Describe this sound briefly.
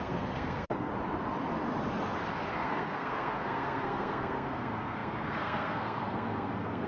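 Jet airliner engines: a steady loud roar with a faint whine over it.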